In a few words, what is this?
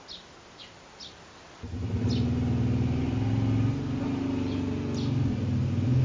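vehicle engine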